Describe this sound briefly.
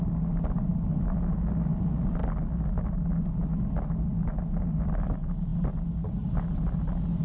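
Steady road rumble and wind noise on a bicycle-mounted GoPro at riding speed, with many small clicks and rattles from the road surface.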